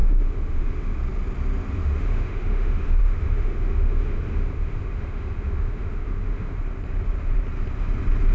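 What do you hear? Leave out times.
Kawasaki KLR 650's single-cylinder four-stroke engine running steadily at riding speed on a dirt road, heard from the rider's seat over a heavy, gusty rumble of wind on the microphone.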